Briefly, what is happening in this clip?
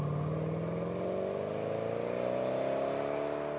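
Dodge Durango R/T's 5.7-litre Hemi V8 through a Flowmaster Force II cat-back exhaust with dual mufflers, accelerating away.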